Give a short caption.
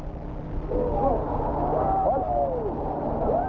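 Football match broadcast: stadium crowd noise under short bursts of excited commentary.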